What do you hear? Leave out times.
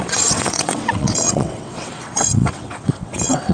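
Irregular rustling, clicking and knocking of gear being handled inside a car.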